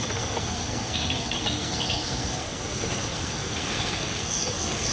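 Steady high-pitched chorus of insects, with a few short faint chirps about a second in and two quick falling chirps near the end.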